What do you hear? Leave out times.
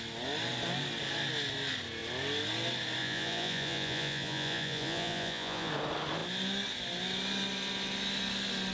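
Yamaha Nytro snowmobile's four-stroke engine running under load, its revs rising and falling with the throttle.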